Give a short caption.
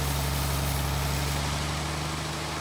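Large band sawmill running with a steady machine hum.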